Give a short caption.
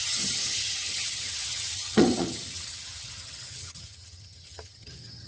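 Egg, flour and scallion batter hitting hot oil in a nonstick frying pan.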